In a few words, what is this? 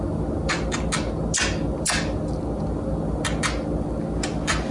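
budgerigar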